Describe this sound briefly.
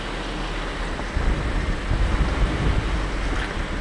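Off-road 4x4's engine running while driving slowly over a dirt trail, with wind buffeting the microphone.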